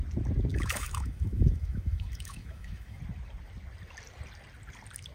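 Wind buffeting the microphone as an uneven low rumble, with a short splashy hiss about half a second in and a few fainter ones later.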